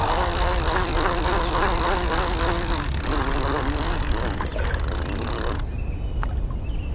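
A conventional fishing reel's spool spinning freely as line pays out on a cast, a fast wavering whirr with hiss. It stops suddenly about five and a half seconds in, and a few light clicks follow.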